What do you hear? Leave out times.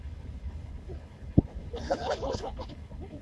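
Footballs being struck and caught in a goalkeeping drill.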